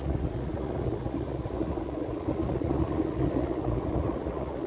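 Steady low rumble of a moving car heard from inside the cabin: engine and tyre noise while driving at an even speed.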